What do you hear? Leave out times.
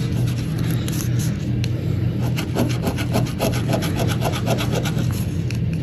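A coin scratching the coating off a scratch-off lottery ticket in quick back-and-forth strokes.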